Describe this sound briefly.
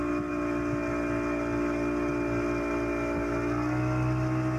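Motorboat engine running steadily and loudly.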